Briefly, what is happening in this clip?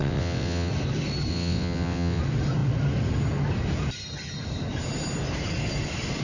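Double-stack intermodal train's well cars rolling past: a steady rumble and rattle of steel wheels on rail with faint high wheel squeals.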